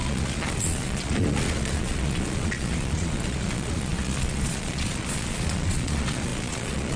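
Hail and rain falling steadily on wet concrete, with many sharp clicks of single hailstones striking, over a steady low rumble.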